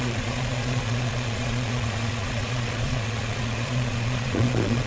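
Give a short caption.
A steady low hum from a running machine or appliance.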